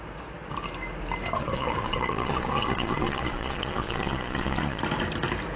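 Tea trickling in a thin stream from a small pouring vessel into a cup. It starts about half a second in and runs on steadily.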